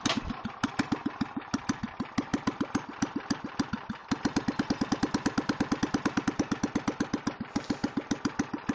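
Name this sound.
snowblower engine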